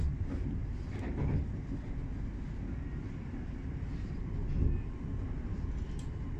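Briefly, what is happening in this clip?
Class 710 electric multiple unit heard from inside the carriage while running: a steady low rumble of wheels on rail, with a few knocks and clicks along the way.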